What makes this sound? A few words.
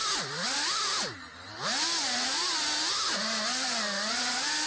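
quadcopter drone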